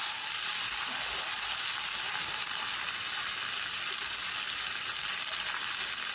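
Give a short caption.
Beef bulgogi with onions sizzling in a small frying pan on a portable gas-canister stove, with chopsticks stirring and clicking against the pan.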